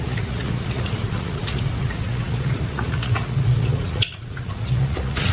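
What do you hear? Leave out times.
Close-miked chewing and mouth sounds of someone eating pizza: small wet clicks over a low steady hum.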